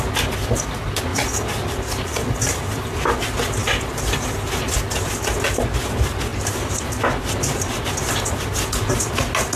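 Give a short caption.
Metal spoon scraping and clinking against a stainless steel bowl as it stirs a gritty dry mix of sugar, salt, chili flakes and shrimp paste.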